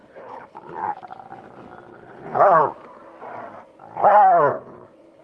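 Spotted hyena calling: two loud, drawn-out calls about two seconds apart, each rising and then falling in pitch with a wavering tone, with fainter calls between them.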